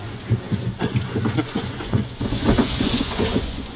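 Plastic wheelie bin, rigged as a bee catching bin with a funnel on its lid, being wheeled over rough dry ground, its wheels and body bumping and rattling irregularly.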